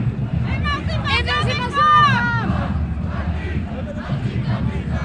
Occupy Brussels, Avenue du Roi Albert II, the Feminists
City of Brussels, Belgium, 15 October 2011, 14:27